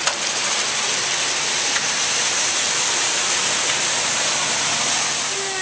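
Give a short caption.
Concrete mixer truck running steadily while concrete pours.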